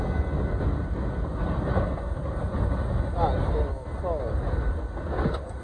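Union Pacific mixed freight train rolling past, a steady low rumble.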